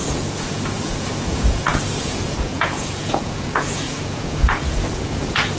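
Chalk tapping and stroking on a chalkboard as grid lines are drawn: about seven faint, irregular ticks over a faint low hum.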